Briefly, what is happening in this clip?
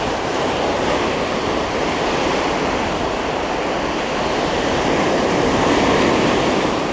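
Ocean surf washing onto the beach, with wind on the microphone.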